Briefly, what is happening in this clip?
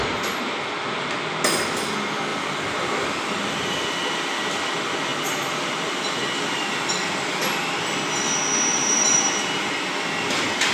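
Steady machine-shop running noise from CNC machinery, broken by a few sharp knocks and clicks.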